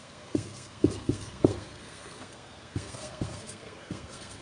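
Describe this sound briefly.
Marker pen writing numbers.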